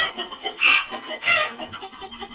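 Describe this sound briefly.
Hens squawking and cackling in alarm with a fox loose in the coop.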